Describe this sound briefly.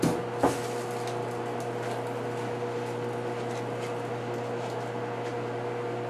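Steady hum of a running kitchen appliance.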